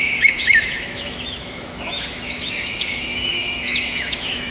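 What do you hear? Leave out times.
Small songbirds singing: many short chirps and quick trills that come in louder bursts several times, over a faint steady hum.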